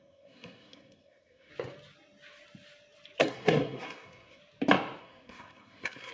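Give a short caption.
Raw chicken pieces dropped into a kadai of water on the stove: a few faint clinks.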